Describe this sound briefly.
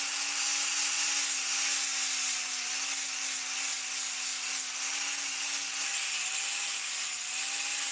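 Angle grinder with an abrasive sanding disc running steadily while the disc is worked along a steel knife blade; its pitch wavers a little as it bites.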